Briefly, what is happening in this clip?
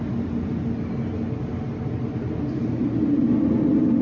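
Steady low rumbling hum.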